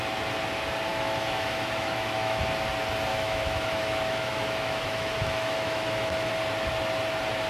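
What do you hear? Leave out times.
Steady room noise: an even hiss with a constant mid-pitched hum, of the kind a fan or other appliance running in a small room makes.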